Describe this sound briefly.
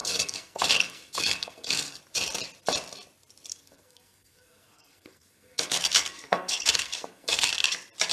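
Dry cornflakes being crushed by hand in a bowl.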